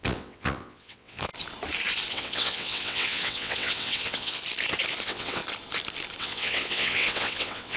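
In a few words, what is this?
meat mallet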